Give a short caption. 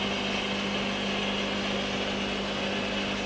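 Steady machine hum with an even hiss, holding the same pitch and level throughout.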